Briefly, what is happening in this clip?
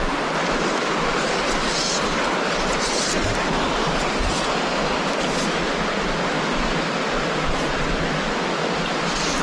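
Steady hiss of a small mountain creek's water running.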